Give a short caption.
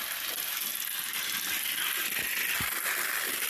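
Miniature HO-scale live-steam locomotive running around a loop of track: a steady hiss with fine rapid clicking from its running gear and wheels, swelling and fading as it comes nearer and goes farther away.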